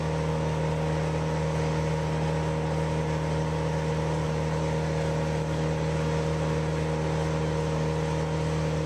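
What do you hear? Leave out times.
Trailer-mounted brush chipper running at a steady pitch.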